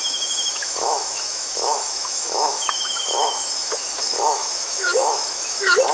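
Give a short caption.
Rainforest ambience: a steady high insect chorus.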